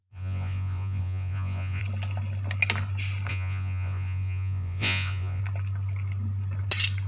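A ladle stirring soup in a stainless steel pot: liquid sloshing, with the ladle clinking against the pot a few times, loudest about four and a half and six and a half seconds in. A steady low hum runs underneath.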